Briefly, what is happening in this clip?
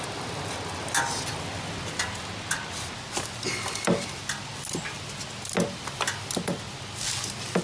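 Tools working the engine oil drain plug loose on a Harley-Davidson Dyna.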